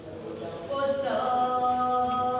berlin: u-bahnhof schönleinstraße - station ambience /w singer
recorded while waiting for a train, with recorder sitting in the pocket. Station ambience, a woman sits on the steps singing and begging for money.
(Sony PCM D50)